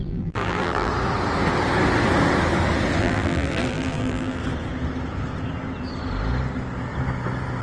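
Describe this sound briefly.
Freightliner semi-truck pulling a loaded flatbed trailer approaches along the road, its diesel engine sound building.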